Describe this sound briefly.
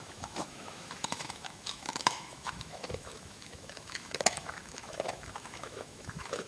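Boxer dog chewing a pretzel: irregular crisp crunches and bites, a few louder cracks among them.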